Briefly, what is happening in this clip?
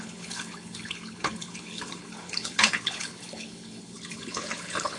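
Plastic spoon stirring milk in an enamel pot: soft, irregular liquid sloshes and light clicks and scrapes of the spoon against the pot, mixing powdered milk into warm milk to break up the lumps.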